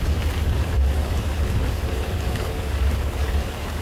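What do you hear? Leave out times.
Steady rain falling.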